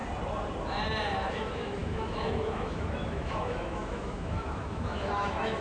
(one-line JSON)
{"title": "Ascolto il tuo cuore, città. I listen to your heart, city. Several chapters **SCROLL DOWN FOR ALL RECORDINGS** - Round Midnight April Friday with pipes sounds in the time of COVID19: soundscape.", "date": "2021-04-16 23:58:00", "description": "\"Round Midnight April Friday with pipes sounds in the time of COVID19\": soundscape.\nChapter CLXVIII of Ascolto il tuo cuore, città. I listen to your heart, city\nFriday, April 16th, 2021. Fixed position on an internal terrace at San Salvario district Turin, at the end I play some plastic and metal pipes (for electrical installation).\nOne year and thirty-seven days after emergency disposition due to the epidemic of COVID19.\nStart at 11:58 p.m. end at 00:15 a.m. duration of recording 16’48”", "latitude": "45.06", "longitude": "7.69", "altitude": "245", "timezone": "Europe/Rome"}